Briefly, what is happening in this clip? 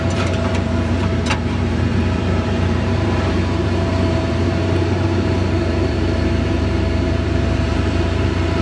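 An engine idling steadily with a low, even hum.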